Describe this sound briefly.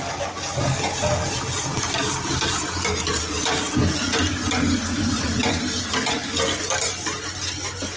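Spoon stirring in a container, with scattered light clinks and scrapes over a faint background hiss.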